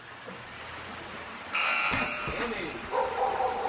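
A small rubber ball lands on the concrete balcony floor with a couple of dull thumps about halfway through, under a short loud cry. Near the end comes a steady, held vocal sound.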